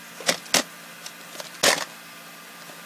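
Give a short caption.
Scattered sharp plastic clicks and knocks as VHS cassettes and their cases are handled.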